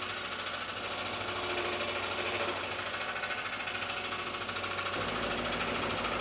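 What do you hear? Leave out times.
Scroll saw running, its blade cutting through a block of very hard plum wood.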